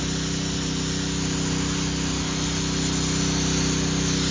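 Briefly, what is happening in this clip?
IBIX Trilogy 28 low-pressure abrasive blaster spraying 120-mesh garnet on compressed air at 2.0 bar against brickwork.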